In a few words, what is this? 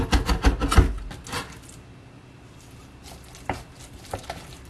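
knife chopping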